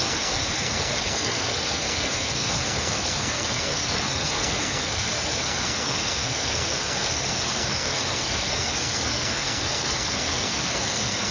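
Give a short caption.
Mountain stream rushing steadily: an even hiss of water that does not change.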